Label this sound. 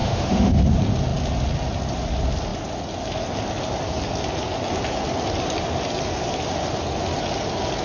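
rain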